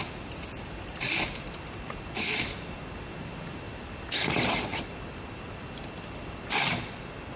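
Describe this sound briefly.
Micro 4WD RC car's tiny geared drive motor whirring in about a dozen short bursts as the throttle is blipped.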